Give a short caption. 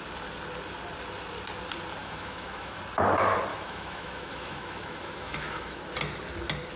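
A spatula stirring and scraping vermicelli in a stainless steel saucepan, with small clicks against the pan over a steady hiss.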